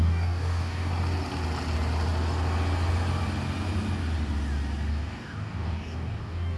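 Cleanaway recycling truck's diesel engine running with a low, steady rumble as the truck drives off along the street.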